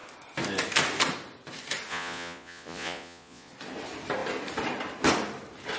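Cardboard packing and plastic-wrapped parts being handled and pulled out of a gas grill's cook box: irregular scrapes, rustles and knocks, the sharpest about five seconds in.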